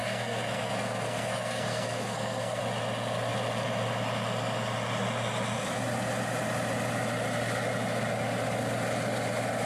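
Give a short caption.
Gleaner R60 combine's diesel engine running steadily at a constant speed, a low even drone that does not change.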